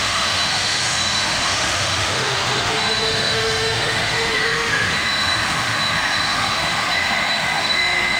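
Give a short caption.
Boeing 767-400ER's General Electric CF6-80C2 turbofans running at taxi thrust.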